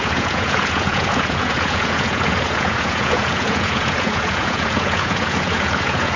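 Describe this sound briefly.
Water gushing out of a large culvert across its slab and splashing into the pool below.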